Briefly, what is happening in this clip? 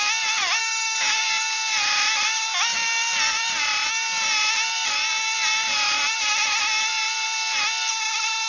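Toro STX-38 stump grinder running at full throttle with its cutting wheel chewing into a stump below grade: a loud, high-pitched machine whine that keeps dipping in pitch and recovering as the wheel bites and the engine takes load.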